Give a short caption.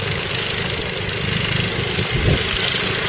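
Wind buffeting the microphone: a steady low rumble with hiss.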